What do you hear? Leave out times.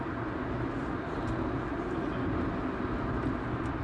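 Steady interior drone of a first-generation Honda Insight's 1.0-litre three-cylinder engine and tyre and road noise, heard inside the cabin while the car cruises at an even speed.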